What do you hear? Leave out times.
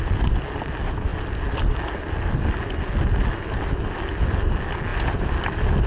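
Wind buffeting the action-camera microphone during a fast mountain-bike descent, a gusty low rumble over the hiss of the Trek 4500's tyres rolling on a gravel road, with scattered small rattles and clicks.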